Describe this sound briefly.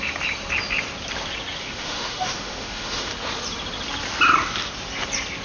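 Outdoor ambience of small birds chirping and calling again and again.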